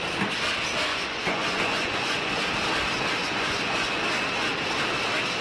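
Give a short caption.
Steady, dense machinery din of a drop-forge shop.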